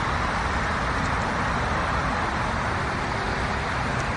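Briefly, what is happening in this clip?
Steady, even hum of distant city traffic, a continuous rumble and hiss with no distinct events.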